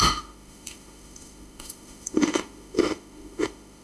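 A fork clicks sharply once against a plate, then someone chews, about one chew every half second.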